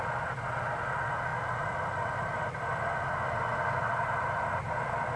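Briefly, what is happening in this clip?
Steady, unbroken roar of a shallow gas well blowout jetting and burning, heard from a distance.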